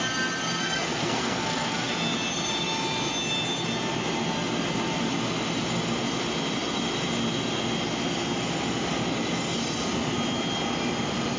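ALCA AL-2030-4S CNC router with four spindles cutting circular parts out of a wood panel at once: a steady, loud whining and rushing machine noise. Several thin high whine tones shift in pitch now and then.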